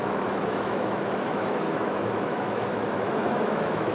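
Steady, even hiss of background noise at a constant level, with no speech.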